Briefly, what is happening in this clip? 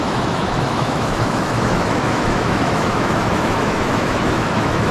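A mountain stream rushing steadily over rocks.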